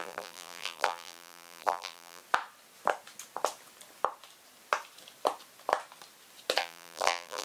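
Irregular sharp plastic clicks and pops, about two a second, as a large fidget toy is opened and handled.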